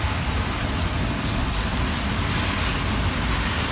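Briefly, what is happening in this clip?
Heavy rain falling steadily, a constant hiss, over a low, uneven rumble.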